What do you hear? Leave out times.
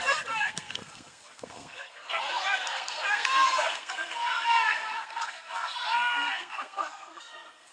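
Shouting voices of footballers and onlookers carrying across an open pitch in several bursts.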